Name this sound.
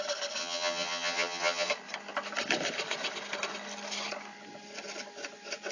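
hand saw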